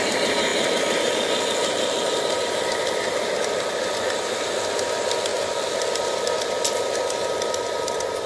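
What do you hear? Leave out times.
G-scale model diesel switcher locomotive and flatcars running steadily along garden railway track.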